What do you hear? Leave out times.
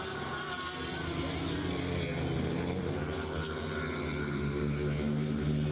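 Engines of several racing superbikes at speed, their pitch rising and falling with throttle and gear changes.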